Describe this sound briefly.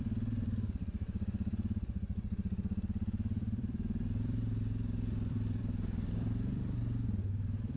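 ATV engine running steadily under way.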